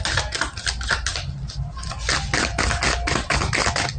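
Tarot cards being shuffled by hand: a quick, uneven run of light clicks and snaps.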